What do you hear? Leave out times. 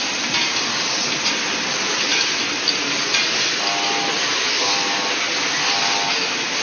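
Automatic cap hot stamping machine running: a steady hiss with frequent clicks and clacks from its indexing turret and stamping head.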